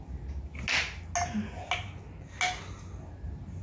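A metal spoon clicking against a tabletop as it is dragged through a thin layer of wet cornstarch slime to write letters. Four sharp clicks, some with a short ring, the first about a second in and the loudest.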